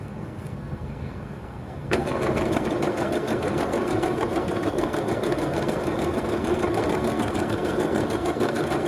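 Brother SQ9130 computerized sewing machine starting up suddenly about two seconds in, then running steadily with a rapid, even stitching rhythm as it sews a programmed sequence of numbers.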